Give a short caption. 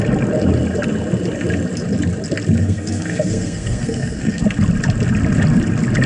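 Halfmoon triggerfish (Sufflamen chrysopterum) making its alarm sound, recorded underwater: low, rough sounds over the water noise.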